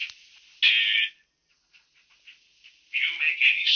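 Tinny, band-limited speech from a recorded police interview, with a near-quiet gap of about a second and a half in the middle.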